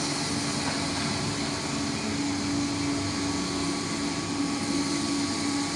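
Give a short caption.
Small drum coffee roaster running: a steady mechanical drone with a constant low hum over an even hiss.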